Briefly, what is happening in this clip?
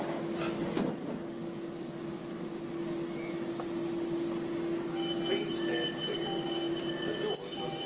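Inside an NFTA Metro Rail car coming to a stop: a steady electrical hum with a wavering whine.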